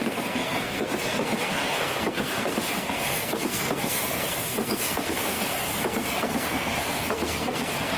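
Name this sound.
freight train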